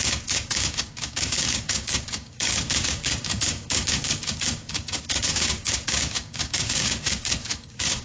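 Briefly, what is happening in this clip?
Typewriter keys clacking rapidly in long runs, with brief pauses between lines, timed to text typing out on screen.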